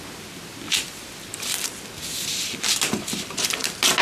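Masking tape being handled over a metal plate, faint: a sharp click about a second in, a brief rasp of tape pulling off the roll, then small taps and rustles as it is pressed down.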